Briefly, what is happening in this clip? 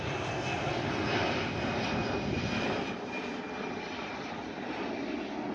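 An Allegiant Air Airbus A320-family airliner's twin jet engines at takeoff power during its takeoff roll and liftoff.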